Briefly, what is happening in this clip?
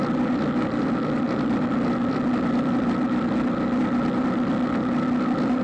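Vehicle engine running at a steady, even speed while driving slowly along a sandy dirt track.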